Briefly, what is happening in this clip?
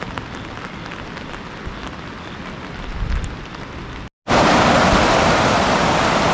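Light rain falling, with faint scattered drop ticks.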